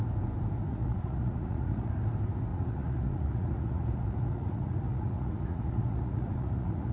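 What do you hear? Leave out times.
Inside a moving Queensland Rail electric suburban train: a steady low rumble of the carriage running along the track.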